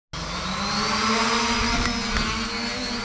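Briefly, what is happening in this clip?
A 650-size quadcopter's motors and propellers are running with a steady drone whose pitch wavers slightly as the motors adjust.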